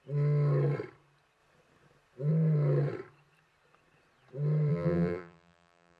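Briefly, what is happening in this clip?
Male lion roaring.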